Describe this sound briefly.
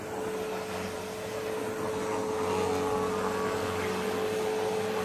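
Sebo Automatic upright vacuum cleaner running with a steady motor whine while it is worked over a coarse doormat, sucking up dirt and fluff.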